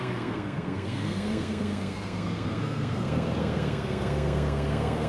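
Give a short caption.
Car engines revving hard and accelerating away, climbing in pitch through the gears.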